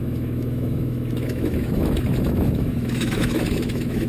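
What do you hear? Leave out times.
Party boat's engine running with a steady low hum.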